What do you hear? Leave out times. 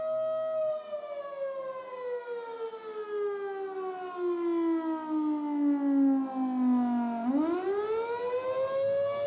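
Federal Thunderbolt 1000B C-series tornado siren with a 4M blower sounding the attack signal, a rising and falling wail.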